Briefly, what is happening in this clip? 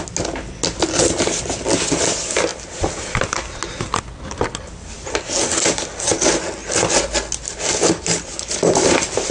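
A folding knife cutting packing tape on a cardboard shipping box, with tape tearing, cardboard scraping and crinkling, and scattered sharp clicks and knocks as the box is handled.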